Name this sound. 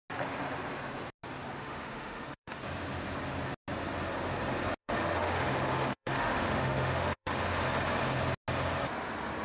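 engine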